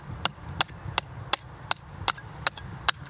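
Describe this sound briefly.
A medieval-style axe hewing the edge of a red oak board held upright on a log.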